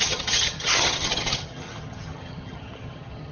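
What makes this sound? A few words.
card pack wrapper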